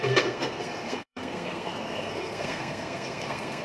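Egg omelette mixture frying in an aluminium kadai on a gas stove: a steady, even sizzle. A brief voice and a clink of the metal lid come near the start.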